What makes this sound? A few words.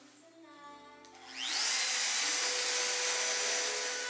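router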